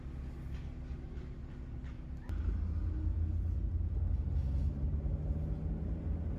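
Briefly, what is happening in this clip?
Car engine and road noise heard from inside a moving car, a steady low rumble.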